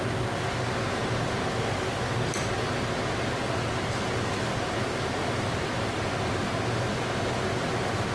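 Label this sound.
room tone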